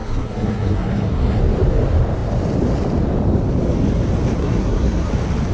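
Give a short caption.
Ocean surf washing against jetty rocks, with wind buffeting the microphone.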